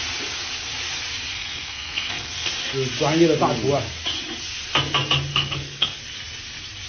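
A ladle of liquid tipped into a hot iron wok of frying fish and garlic: a sudden loud sizzle that hisses down slowly over several seconds. Then the metal ladle stirs and scrapes around the wok, loudest about midway.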